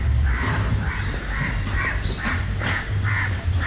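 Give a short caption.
Crows cawing, many short calls repeating and overlapping, over a steady low rumble.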